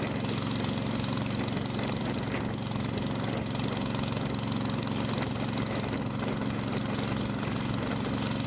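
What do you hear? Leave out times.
Motor of a long, narrow river motorboat running steadily under way: an even, unbroken engine hum that neither rises nor falls.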